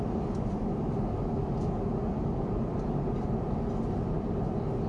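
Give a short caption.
Steady cabin noise of an Airbus A350-900 in cruise: an even, low rush of airflow and engine noise, with a few faint clicks.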